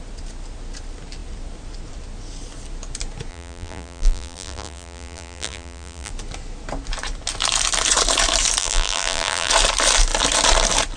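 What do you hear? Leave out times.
Baseball cards being flicked and slid one by one through the hands, a run of light clicks and snaps.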